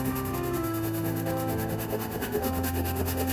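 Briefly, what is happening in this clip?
Blue colored pencil shading on brown kraft paper: quick back-and-forth strokes of the pencil lead rubbing across the paper.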